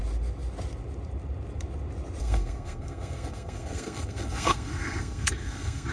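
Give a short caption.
Cabin air filter being slid back into its plastic housing: faint scraping and handling noise over a low rumble.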